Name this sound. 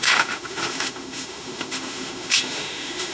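soldering gun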